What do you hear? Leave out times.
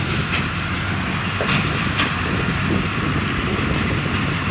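John Deere 8410 tractor's six-cylinder diesel running steadily under load while pulling a New Holland BB9080 big square baler, with repeated clicks and knocks from the baler's mechanism as it packs corn stalks into bales.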